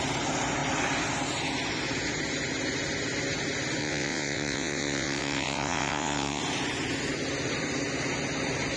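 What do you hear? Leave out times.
Steady heavy-machinery drone from a JCB 3DX backhoe loader's diesel engine working, together with a stone-screening plant's conveyor running.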